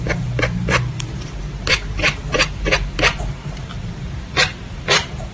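Edge of an old plastic card scraped in short, quick strokes against wet watercolour paper to scratch light lines into the paint, giving a run of irregular scratchy clicks, the loudest near the end.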